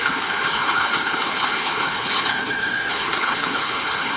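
Aircraft altimeter's 400 Hz AC servo motor and gear train whirring steadily as they drive the pointer and drum counters, following a synchro input. The whir carries a few high whining tones that shift briefly about halfway through.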